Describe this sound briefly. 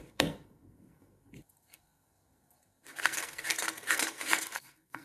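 Kitchen food-prep sounds in short separate bursts of rubbing, scraping and knocking, with quiet gaps between them.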